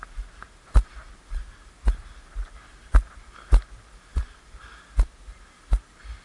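Footsteps at walking pace: a steady run of dull thumps, each with a sharp knock, about one every two-thirds of a second, jolting the camera.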